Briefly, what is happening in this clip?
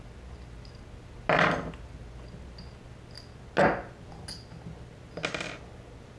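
Brad nailer being taken apart by hand.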